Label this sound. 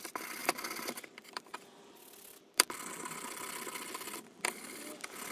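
wire brush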